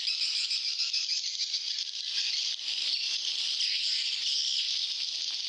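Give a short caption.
Dense, continuous, high-pitched twittering of swiftlets from a swiftlet lure-sound recording, the kind played in swiftlet houses to draw the birds in to nest.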